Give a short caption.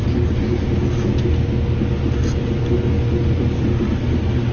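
Combine harvesting corn, heard from inside the cab: a steady low drone of engine and machinery with a constant whine above it.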